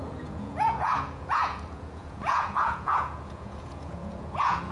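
A puppy barking in short, high yaps, about eight in three quick bunches: three about a second in, three near the middle and two near the end.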